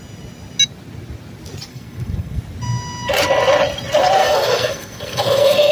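Whine of the small electric motors and gears on radio-controlled model trucks, starting about two and a half seconds in and rising slowly in pitch as the tractor-trailer pulls away. A brief click about half a second in.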